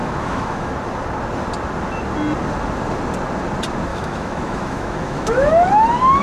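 Steady road and engine noise inside a moving car, then about five and a half seconds in an emergency siren starts up loud, its wail rising steadily in pitch.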